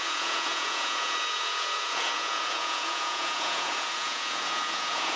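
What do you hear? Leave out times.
Corded electric sheet-metal shear cutting a metal trailer skin, its motor whining steadily. The pitch sags and recovers as it bites into the metal.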